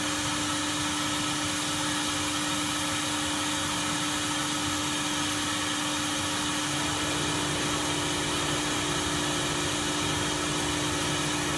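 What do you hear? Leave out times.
Steady industrial machine noise from an automatic light-pole welding machine running, a constant hum under an even hiss.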